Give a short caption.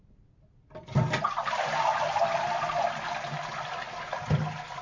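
Toilet flushing.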